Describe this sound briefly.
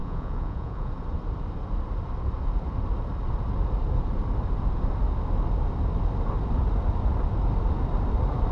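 A car driving on city streets.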